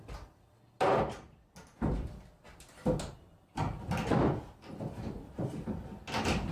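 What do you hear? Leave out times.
Wooden knocks and thuds at irregular intervals, with some scraping between, as 2x4 framing lumber is handled and knocked into place in the wall framing of an opening.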